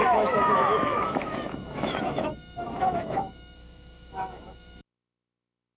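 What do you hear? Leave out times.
Outdoor crowd of spectators chattering, with no single clear voice.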